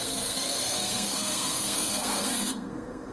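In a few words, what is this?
model train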